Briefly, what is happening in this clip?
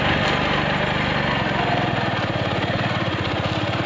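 Small motorcycle engine running at a steady speed while riding.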